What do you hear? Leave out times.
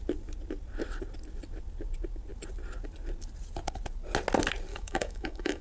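Close-up mouth sounds of someone eating Turkestan edible clay: wet, sticky chewing of clay paste with many small clicks, and sharp crunches of bites into a dry clay chunk.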